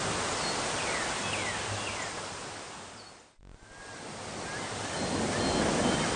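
Outdoor ambience: a steady breezy hiss with a few faint bird chirps. It fades out and back in about three seconds in.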